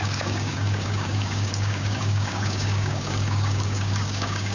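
Steady trickling water with a constant low hum underneath, and a few faint clicks just after the start.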